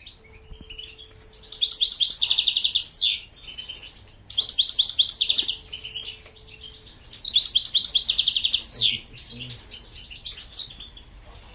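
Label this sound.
songbird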